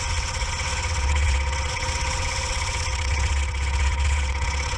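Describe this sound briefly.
Go-kart's small engine idling steadily, with a low rumble and a constant hum.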